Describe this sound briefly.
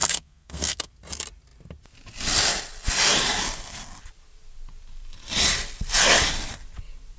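Knife blade slicing through kinetic sand, each cut a dry, grainy scrape. First come two long, slow cuts.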